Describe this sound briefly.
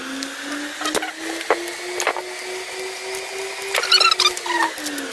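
Sandpaper being fitted to an idle electric palm sander: paper crinkling and sharp clicks from the pad clamps.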